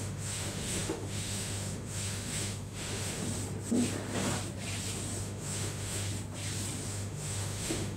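Hands rubbing and stroking along bare legs in a regular swish, about two strokes a second: warm-up massage strokes that prepare the leg muscles for kneading. There is a single brief thump about four seconds in.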